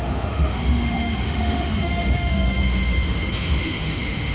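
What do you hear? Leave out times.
Keikyu 1000-series electric train pulling in along the platform, wheels rumbling on the rails as its motor whine falls in pitch while it slows.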